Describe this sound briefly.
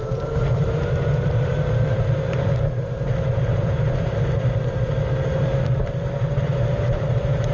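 Onewheel electric skateboard riding over rough asphalt: a heavy tyre rumble with the hub motor's whine rising and falling with speed.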